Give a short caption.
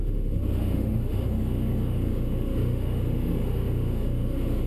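Tuff truck's engine running at idle inside the cab.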